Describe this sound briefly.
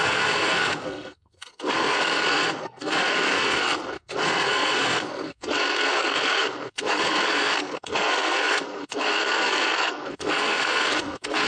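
Drill press drilling holes in a steel plate, a steady machine whir with cutting noise.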